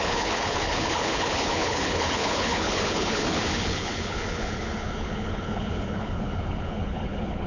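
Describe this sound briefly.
Bergen B35:40 gas engine starting.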